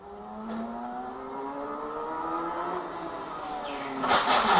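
Car engine accelerating, its pitch climbing for about three seconds and then dropping back. A sudden loud, rough noise breaks in about four seconds in.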